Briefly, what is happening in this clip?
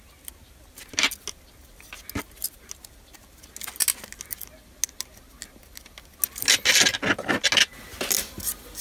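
Small metal tools on an LED circuit board: metal tweezers and a soldering iron giving a few sparse light clicks and taps while a replacement SMD LED is held and soldered in place.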